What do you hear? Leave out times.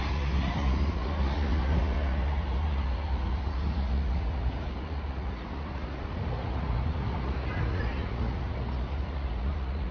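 Busy city street.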